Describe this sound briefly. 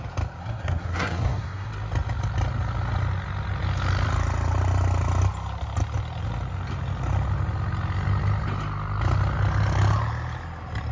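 Diesel farm tractors ploughing, their engines labouring under load with the level swelling and dipping, and scattered clattering knocks from the plough working the rough ground.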